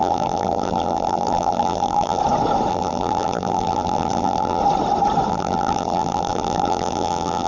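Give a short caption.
Underwater ambience heard through a camera housing: a steady rushing hiss of water in a strong current.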